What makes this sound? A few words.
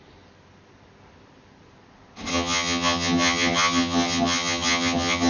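metal filing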